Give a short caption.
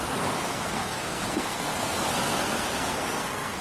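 Small surf washing onto the Sea of Azov shore.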